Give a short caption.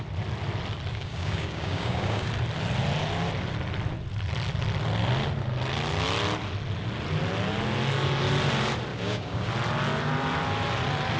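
Many demolition derby cars' engines revving hard together, their pitches rising and falling again and again over a loud, steady mass of engine noise, with now and then a short knock as cars collide.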